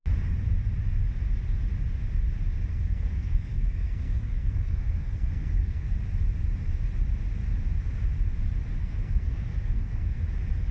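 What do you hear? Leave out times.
Steady low rumble on the open deck of a cruise ferry under way.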